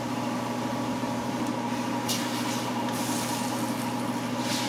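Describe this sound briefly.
Tomato sauce scraped with a spatula into a wok of chicken simmering in broth.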